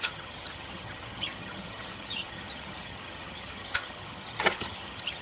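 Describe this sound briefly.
A few sharp clicks from a slow golf practice swing along a swing-plane trainer.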